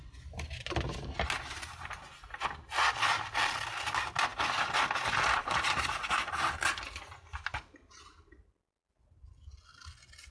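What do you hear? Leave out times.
Magazine paper being handled and cut out with scissors.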